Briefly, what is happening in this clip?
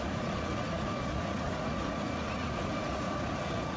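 MD 902 Explorer air ambulance helicopter running on the ground with its main rotor turning: a steady turbine whine over a rapid, even rotor beat.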